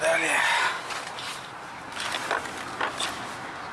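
A short wordless voice sound, then several light clicks and knocks from handling in a car's interior.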